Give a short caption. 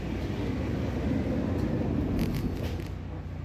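Loaded pallet jack rolling over the wooden floor of a semi-trailer: a low, continuous rumble with scattered knocks and clicks, over a steady low hum.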